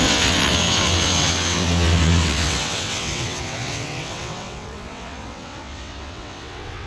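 De Havilland Canada Dash 8 twin-turboprop airliner passing low overhead on landing approach. The engine and propeller drone swells to its loudest about one and a half to two and a half seconds in, drops in pitch as the aircraft goes over, then fades away.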